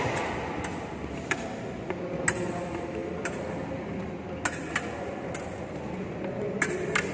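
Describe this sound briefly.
Fencing blades meeting in a coach's lesson: a dozen or so sharp metallic clicks and taps at irregular intervals, over a low steady hum.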